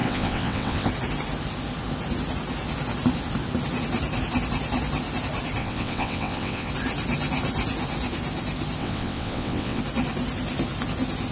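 Faber-Castell Polychromos coloured pencil scratching faintly across hot-press watercolour paper in quick, short fur strokes, several a second. The strokes come in three runs with brief pauses between them.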